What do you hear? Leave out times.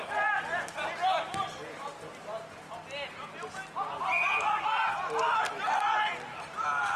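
Shouted calls from footballers and onlookers on an Australian rules football ground.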